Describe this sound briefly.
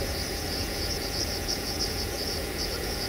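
Crickets chirring in a steady, fast-pulsing high trill, with a faint low rumble underneath.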